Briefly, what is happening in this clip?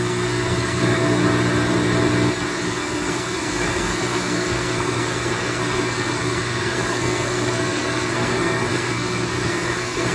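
Homemade one-transistor regenerative radio receiver putting out a steady hiss of static as its tuning dial is turned slowly.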